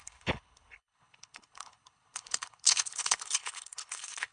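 Roll of washi masking tape being picked at and unwrapped by hand, giving a run of dry crackling and peeling sounds that starts about two seconds in.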